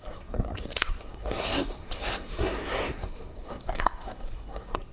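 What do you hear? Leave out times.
Close-miked eating sounds: biting into and chewing a soft cream-filled pastry with a crumbly topping, with soft crunches and mouth clicks.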